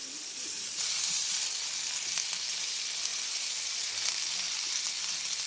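Raw chicken breast pieces sizzling in hot oil in a stainless steel wok on a Cobb grill. The steady sizzle grows louder about a second in, as more pieces are dropped into the pan.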